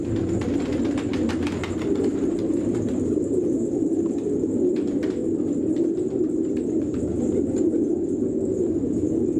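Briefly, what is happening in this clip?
A flock of fancy pigeons cooing continuously, many overlapping coos at once.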